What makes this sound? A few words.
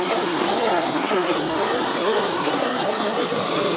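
helicopter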